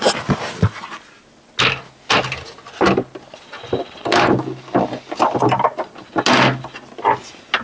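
Hard plastic parts of a robotic pool cleaner being handled and fitted together: a string of irregular clacks and knocks as the filter tray is seated and the body is set down and turned on the table.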